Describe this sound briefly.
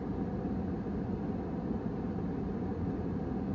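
Steady cabin noise of a jet airliner in cruise: the even rumble of engines and airflow heard from inside the cabin, deepest and strongest low down, with a few faint steady hums and no change throughout.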